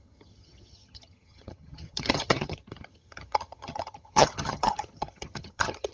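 A large hollow plastic toy egg being handled and its two halves worked apart: clusters of sharp plastic clicks and knocks starting about one and a half seconds in, with the loudest around the middle and near the end.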